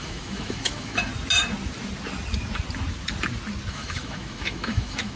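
People eating: chewing, and a spoon scraping and clicking against a china plate, with one sharper clink a little over a second in.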